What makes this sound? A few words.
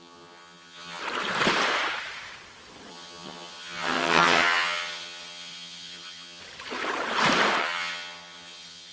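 waves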